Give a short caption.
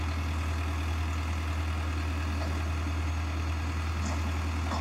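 Eicher tractor's diesel engine running steadily while it drives the hydraulic tipper raising the loaded trailer bed.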